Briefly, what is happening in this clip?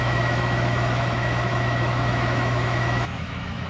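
Steady low machine hum with a thin high whine from an air-defence vehicle's engine and equipment.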